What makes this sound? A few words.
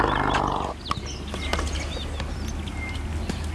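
elephant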